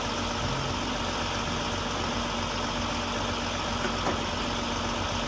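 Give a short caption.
Heavy diesel demolition machinery, an excavator with a dump truck standing by, running steadily.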